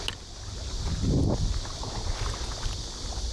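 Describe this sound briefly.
Wind rumbling on the microphone over shallow river water rushing and sloshing, with a few single sharp clicks.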